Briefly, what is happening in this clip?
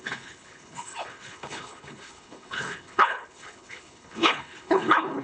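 Golden retriever puppies barking in play while tugging a toy with an adult dog.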